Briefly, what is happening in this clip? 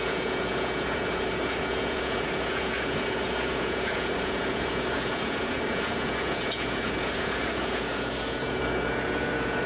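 A compact tractor's diesel engine runs steadily under load while the steel land plane behind it drags and scrapes loose gravel, a continuous grinding rasp.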